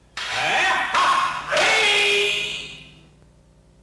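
Loud kiai shouts from two aikido practitioners performing a paired wooden-sword kumitachi, with sharp clacks of the wooden bokken striking together. Three loud onsets come in the first two seconds, then the sound fades out about three seconds in.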